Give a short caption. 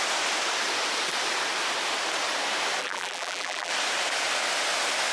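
Steady rushing of a mountain stream and waterfall.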